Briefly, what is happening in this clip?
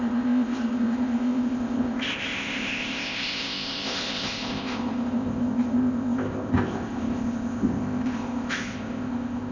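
Codi-Pack CODI-6004 oil filling machine running while filling plastic jugs with oil.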